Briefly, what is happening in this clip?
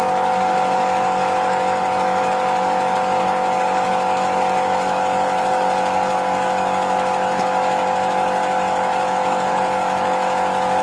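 Polly Trojan 5-inch gauge model locomotive running fast on compressed air, its wheels and motion spinning freely on a stand. It makes a steady, even mechanical running sound with a constant hum.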